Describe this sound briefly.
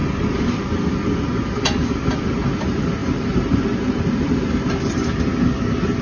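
Hand tools working the exhaust header flange bolts.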